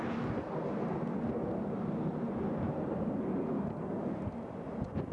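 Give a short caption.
Jet engine noise from a formation of four F-14 Tomcat fighters passing overhead.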